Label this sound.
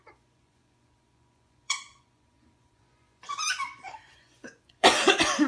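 laughter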